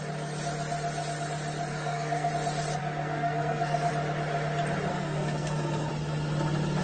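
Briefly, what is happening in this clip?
Metal lathe running with a steady hum while emery cloth is held against the spinning steel part, giving a high abrasive hiss.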